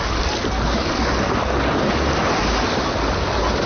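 Waves washing and splashing over jetty rocks, with wind buffeting the microphone in a low, uneven rumble.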